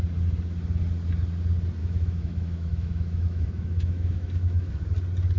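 Land Rover Discovery driving through soft beach sand, heard from inside the cabin: a steady low engine and drivetrain rumble, with a couple of light clicks partway through.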